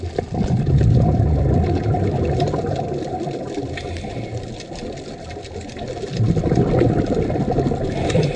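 Scuba diver's exhaled breath bubbling out of a regulator underwater, muffled and low. It comes in two long bubbly rushes, the first about half a second in and the second near the end.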